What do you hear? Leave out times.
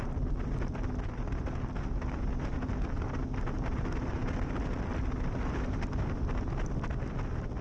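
Bass boat running at speed across open water: heavy wind buffeting the microphone over the steady low hum of the outboard motor.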